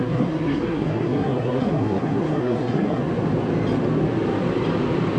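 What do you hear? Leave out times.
Garage space heater running: a loud, steady rushing noise with no pitch, unchanged throughout, with a few faint clicks over it.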